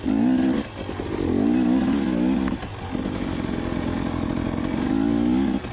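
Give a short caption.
Dirt bike engine heard close up, revving up and dropping back again and again as the throttle is opened and shut through gear changes.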